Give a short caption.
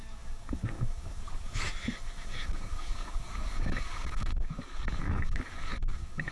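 Shallow water splashing and sloshing in irregular bursts, with low rumbling thumps of wind and handling on the microphone.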